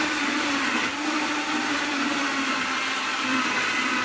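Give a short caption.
Vitamix blender running at high speed, churning ice and frozen fruit into a smoothie, pretty loud.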